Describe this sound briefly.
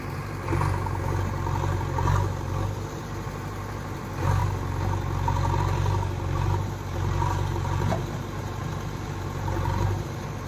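Heavy diesel engine running at low revs.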